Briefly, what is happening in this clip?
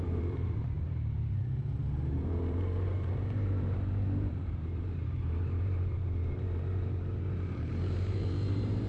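A motor vehicle's engine running steadily, easing off briefly a few times.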